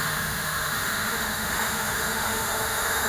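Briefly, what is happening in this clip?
MJX Bugs 3 quadcopter's brushless motors and propellers buzzing in flight.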